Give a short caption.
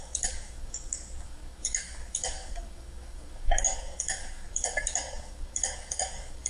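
Computer mouse clicking over and over, often in quick double clicks.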